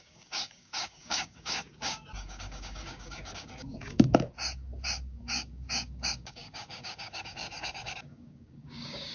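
Marker strokes scratching on paper in a quick back-and-forth rhythm while colouring in, with a single knock about halfway.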